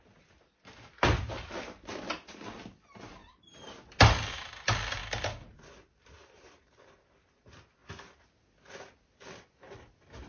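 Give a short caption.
A wooden cabin door being opened and handled, with irregular knocks, thumps and clatter.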